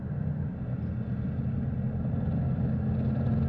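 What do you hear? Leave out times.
Racing jet boat engines running loud and steady.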